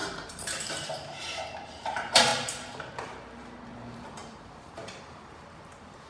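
Small metal parts clinking and tapping against a ceiling fan's metal motor housing as screws and fittings are handled, with a string of quick clicks and one louder clank a little under two and a half seconds in, then quieter handling with a single tap later on.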